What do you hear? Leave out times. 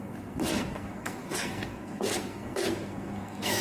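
A spatula scraping and stirring a thick pan of cooked black sticky rice (biko), in irregular bouts of strokes with short pauses between.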